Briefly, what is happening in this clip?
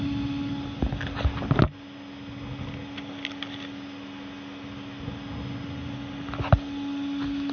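A vacuum cleaner running steadily with a constant hum and rushing air, supplying the draft for a miniature clay rocket stove burning toothpicks. A few sharp clicks and knocks are heard.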